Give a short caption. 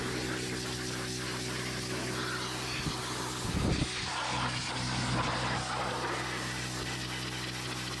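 Pressure washer running steadily, its wand's jet of water spraying against the trailer's metal body, with the machine's steady hum underneath.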